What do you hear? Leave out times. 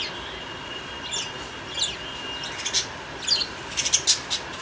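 Caged pet parakeets chirping: short, sharp, downward-sliding chirps at irregular intervals.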